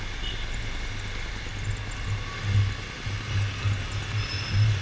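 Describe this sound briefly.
Yamaha XMAX 250 scooter's single-cylinder engine running under way, with a faint steady whine.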